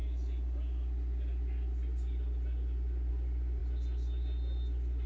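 Steady low electrical hum from the turntable and amplifier setup, even in level throughout.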